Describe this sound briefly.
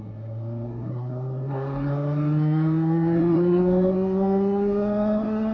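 A 2.0-litre four-cylinder engine in an 8th-generation Honda Civic Si, heard from inside the cabin, pulling hard through a gear, its pitch and loudness climbing steadily.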